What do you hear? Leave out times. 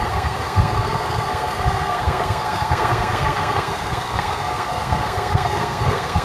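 Wind buffeting on the microphone and road rumble from a road bike descending a mountain road at speed, with a steady hum running underneath.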